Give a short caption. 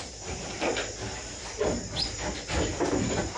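Piglets grunting in short, irregular bursts, with a couple of brief high squeals.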